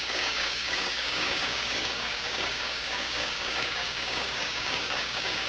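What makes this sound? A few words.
electrical apparatus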